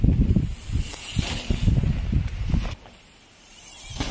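Mountain bike riding a woodland dirt trail: uneven low rumbling noise of tyres over dirt and wind on the microphone. It drops off abruptly about three seconds in and comes back about a second later.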